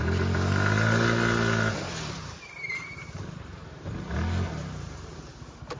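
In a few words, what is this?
motorcycle engine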